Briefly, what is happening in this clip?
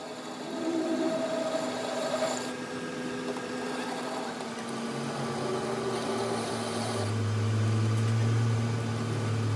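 Metal lathe running.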